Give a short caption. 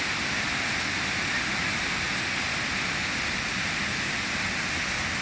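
Waterfall pouring onto rock: a steady rush of falling water, with a couple of brief low bumps.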